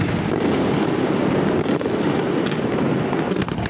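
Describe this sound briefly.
A fireworks display going off.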